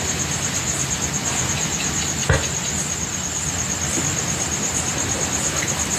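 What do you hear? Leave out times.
Steady, fast-pulsing chirring of crickets.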